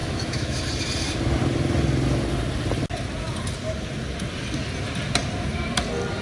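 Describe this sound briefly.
Street traffic rumbling steadily.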